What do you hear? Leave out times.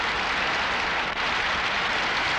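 A large hall audience applauding.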